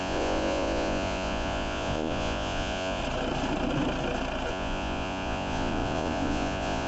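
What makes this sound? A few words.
backhoe loader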